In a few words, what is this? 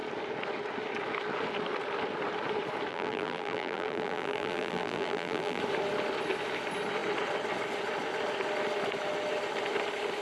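bicycle tyres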